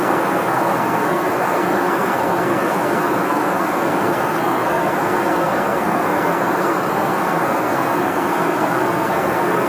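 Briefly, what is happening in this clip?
Steady in-flight cabin noise of an Airbus A380 airliner: an even rush of airflow and engine noise with faint steady hums in it, unchanging throughout.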